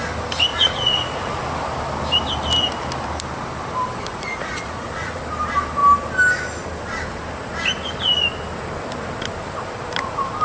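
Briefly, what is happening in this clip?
Juvenile Australian magpie calling: a scattered run of short chirps and whistled notes.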